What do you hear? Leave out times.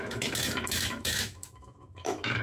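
Glass marbles rolling and clicking down a wooden wavy-groove ramp and dropping one after another into a toy truck's cargo bed, clattering against each other as the bed fills.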